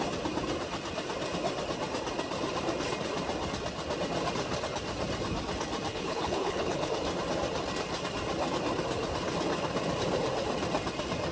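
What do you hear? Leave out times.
Steel wheels of a pedal-powered vélorail rail bike rolling along old railway track: a steady rumble with occasional clacks over the rail joints.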